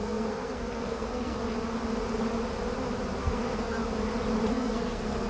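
Himalayan giant honey bees (giant cliff bees) buzzing en masse on their nest comb: a steady, even hum.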